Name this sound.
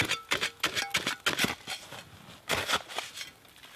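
snow shovel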